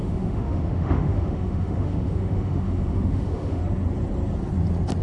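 Steady low engine rumble of heavy demolition machinery, muffled through a window pane, with one sharp click about five seconds in.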